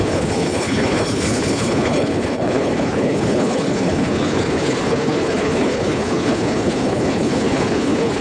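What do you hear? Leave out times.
Autorack freight cars rolling past close by: a steady, loud rumble of steel wheels on rail, with brief wheel squeals coming and going.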